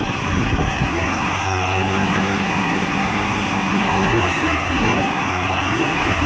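Roll-off truck's diesel engine running under hydraulic hoist load while the tilted container is worked: a steady engine hum with held whining tones that shift slightly in pitch.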